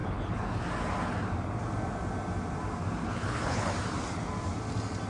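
Steady low rumble of a moving car heard from inside the cabin, road and engine noise, with a faint swell of hiss midway.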